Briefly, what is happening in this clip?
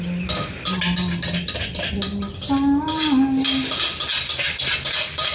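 Knocks and clinks of cookware and utensils around a wok on a charcoal stove.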